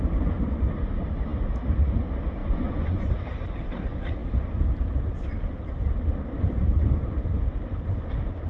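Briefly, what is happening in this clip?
Continuous deep rumbling roar of an erupting volcanic crater throwing up lava fountains, with faint scattered crackles.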